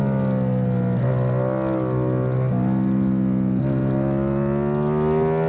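Onboard sound of a Yamaha YZF-R7's 689 cc parallel-twin engine at racing speed. Its note breaks and steps at three gear changes in the first four seconds, then rises steadily as the bike accelerates out of a corner.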